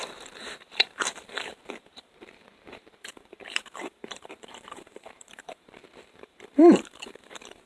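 A person chewing a mouthful of crunchy pizza close to the microphone: irregular soft crunches and mouth clicks. About six and a half seconds in comes one short, louder sound with a falling pitch, the loudest thing heard.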